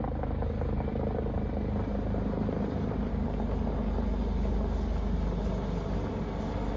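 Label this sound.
helicopter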